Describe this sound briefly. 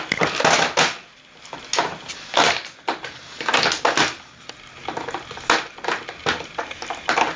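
Plastic dog treat puzzle (Nina Ottosson) clattering and knocking on a wooden floor as a dog noses and paws at its sliding pieces and pegs.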